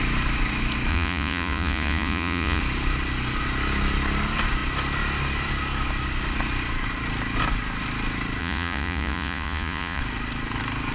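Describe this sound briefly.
ATV engine running at low speed, with stones crunching and clattering under the tyres as it crawls over rocky ground.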